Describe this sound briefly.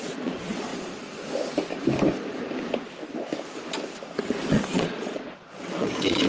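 Wooden purlin and roof-truss lumber being handled: irregular light knocks, taps and scrapes of wood against wood.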